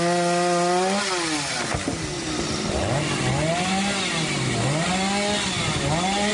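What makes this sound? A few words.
chainsaw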